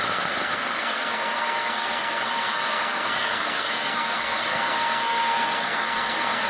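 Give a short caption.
BNSF diesel locomotives leading a freight train passing close by: engines running and wheels on rail in a steady loud noise that grows slowly louder, with a faint high whine.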